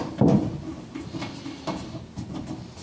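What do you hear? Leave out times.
Irregular knocks, clunks and light clatter of a benchtop machine being handled and shifted on a wooden workbench.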